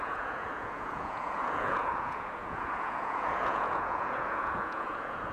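Rushing wind and road noise on an action camera's microphone during a bicycle ride, steady with swells about two and three and a half seconds in.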